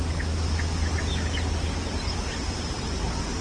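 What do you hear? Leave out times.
Diesel locomotive approaching, its engine a steady low drone.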